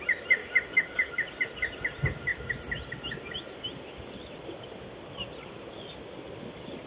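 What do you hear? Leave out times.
A faint bird call.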